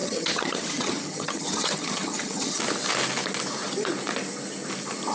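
Hand rummaging in a Skittles container for a sweet: the packaging crinkles and rustles, with a handful of sharp clicks and rattles as the candies are stirred.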